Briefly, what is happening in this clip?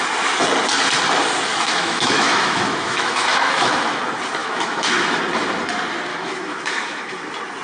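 Ice hockey play on the rink: skate blades scraping and carving on the ice, with scattered sharp clacks of sticks and puck.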